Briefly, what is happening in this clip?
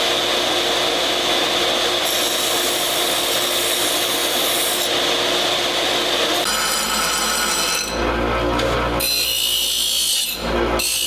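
Central Machinery bench belt sander running with a steel knife blade, forged from a railroad spike, held against the belt: a steady grinding.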